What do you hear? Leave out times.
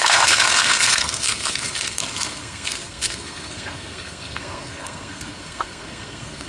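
Water splashing and sloshing around a landing net with a freshly caught pigo in it at the water's edge.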